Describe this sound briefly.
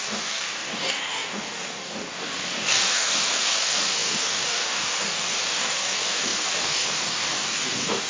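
Ivatt Class 2MT 2-6-0 steam locomotive pulling away: a steady run of sharp exhaust beats that quicken as it gathers speed, over the hiss of steam from open cylinder drain cocks.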